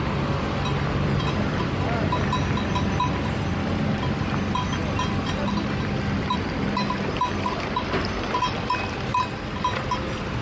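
Bells on grazing goats clinking irregularly, sparse at first and then more frequent and louder in the second half, over a steady low background noise.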